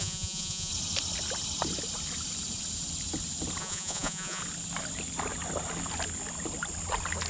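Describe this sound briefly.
Kayak being paddled through still water: the paddle blade dipping in with soft splashes and scattered drips.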